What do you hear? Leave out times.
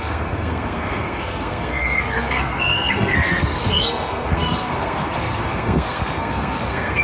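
Birdsong: scattered short chirps that rise and fall in pitch, over a steady high chirping that comes in quick repeated trills like insects, with a faint low hum beneath.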